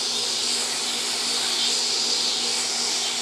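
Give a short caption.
Steady high-pitched insect chorus.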